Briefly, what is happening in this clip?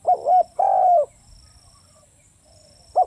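Spotted dove cooing: repeated phrases of a few low, bending coo notes.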